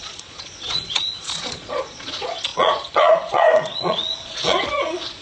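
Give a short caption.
A dog barking in short bursts several times, over close-up chewing and mouth sounds from someone eating.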